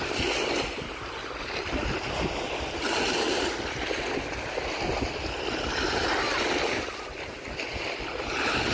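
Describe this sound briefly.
Small Baltic Sea waves washing onto a sandy beach.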